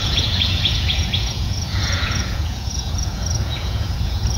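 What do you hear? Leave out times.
Outdoor ambience: birds singing in short phrases, a high chirp repeating evenly, and a low rumble underneath.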